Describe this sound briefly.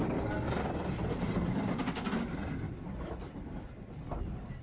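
Steam train rolling slowly along the track, heard from on board: a steady rumble with clanking and rattling from the wheels and running gear.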